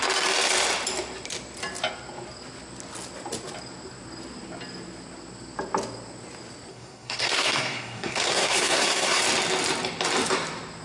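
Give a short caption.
Manual chain hoist worked by hand.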